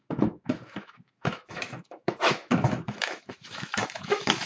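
Hands handling and shifting cardboard trading card boxes: a quick run of knocks, slides and rustles, getting busier from about one and a half seconds in.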